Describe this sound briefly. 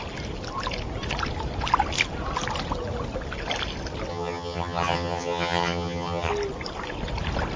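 Small waves lapping and splashing against a kayak's hull, with irregular drips and trickles of water, over a low wind rumble on the microphone.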